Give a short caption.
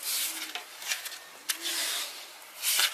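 Handlebar tape being wrapped around drop handlebars by hand: irregular short scratchy rustles and rubs as the tape is pulled taut and pressed around the bar.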